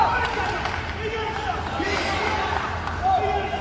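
Short, high, rising-and-falling shouts in an indoor hall, repeated several times, with a few sharp thuds of strikes landing in the first second while the two fighters exchange blows.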